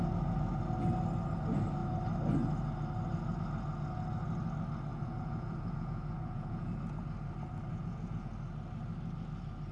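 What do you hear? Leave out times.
M62 diesel locomotive's two-stroke V12 diesel engine running with a steady, even note as the locomotive moves slowly away.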